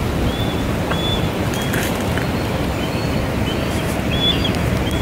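A bird giving a series of short, high chirps over a faint, steady low rumble of background noise.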